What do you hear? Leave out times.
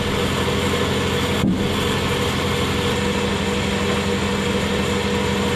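Steady hum of workshop machinery, an even drone with a fan-like hiss.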